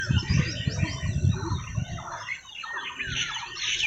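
Birds chirping and calling: many short, quick chirps, faint.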